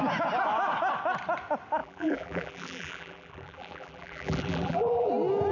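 Players' voices and shouts, with one sharp crack about three-quarters of the way through as a hockey stick shoots a small plastic ball.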